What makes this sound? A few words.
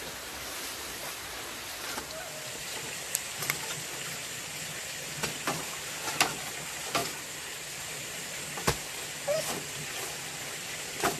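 knocking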